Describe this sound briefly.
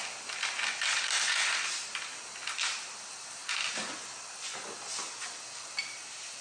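Hand screwdriver driving screws into a kayak bow-mount plate: irregular runs of small clicks and scrapes from the tool and hardware.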